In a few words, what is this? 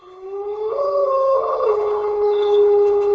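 wolf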